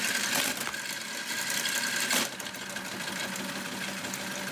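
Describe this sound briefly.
The small electric motor of a washMATIC toy washing machine running steadily, turning the drum with a whir.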